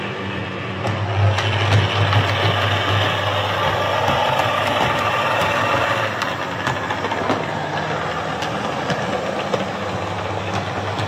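Hornby Class 142 Pacer OO gauge model railbus running on a layout: its single small motor whirring steadily and the wheels rolling on the track, with scattered clicks. It is louder for a few seconds from about a second in. The unit has just been repaired, with its broken coupling contact wires fixed, wheels and pickups cleaned and the drive lubricated.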